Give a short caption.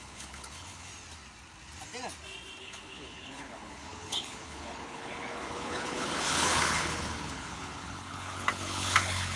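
A large knife chopping through fish on a wooden chopping block.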